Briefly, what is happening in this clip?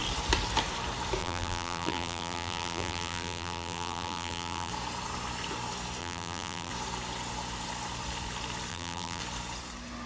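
Spring rolls deep-frying in a pot of hot oil: a steady bubbling sizzle.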